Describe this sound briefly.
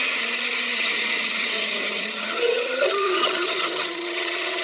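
Racing car engines revving hard as the cars climb a hill-climb course, the engine note rising and falling several times as they shift and take the bends.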